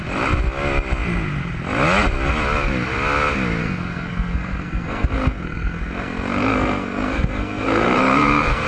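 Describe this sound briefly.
Dirt bike engine revving hard and dropping back again and again as it is ridden through the gears around a motocross track, heard from a helmet-mounted camera, with scattered knocks and rattles from the bike over the bumps.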